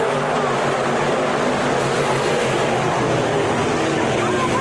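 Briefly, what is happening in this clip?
A field of dirt-track Modified race cars running hard around the oval, their V8 engines rising and falling in pitch as cars pass and go through the turns, loud and continuous.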